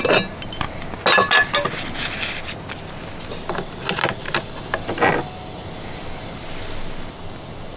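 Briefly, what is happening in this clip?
Water poured from a camping cook pot into an insulated mug to make tea.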